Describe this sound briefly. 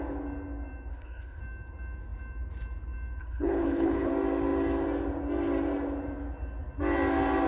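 BNSF diesel freight locomotive's air horn sounding three long blasts as the train approaches a grade crossing, a chord of several tones.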